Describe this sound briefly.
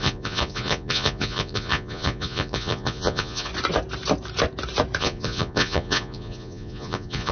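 A tarot deck being shuffled by hand.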